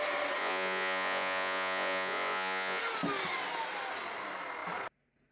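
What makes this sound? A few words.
chainsaw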